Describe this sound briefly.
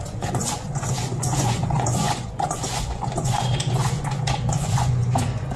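Salted bitter gourd slices tossed by hand in a stainless steel bowl.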